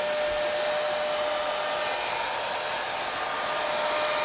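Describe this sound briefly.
Parlux 3500 hair dryer running steadily on long hair: a constant rush of blown air with a steady motor whine.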